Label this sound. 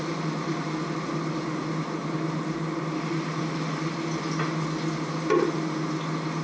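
frying pan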